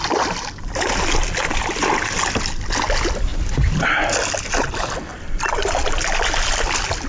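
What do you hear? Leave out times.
Water splashing and trickling, with scattered knocks and handling noise, as a freshly caught redfish is landed and handled at the side of a kayak.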